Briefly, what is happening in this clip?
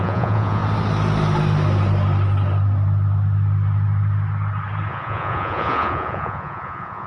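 Pickup truck passing by on the road.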